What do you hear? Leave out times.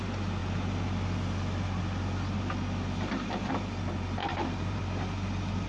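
JCB 3DX backhoe loader's diesel engine running steadily while the backhoe digs, with scattered sharp knocks and scrapes from the bucket and arm working in the soil.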